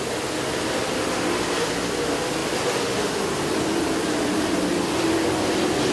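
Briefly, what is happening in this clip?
Dirt-track stock cars' engines running as a pack around the oval: a steady drone whose pitch slowly rises and falls as the cars lap the track.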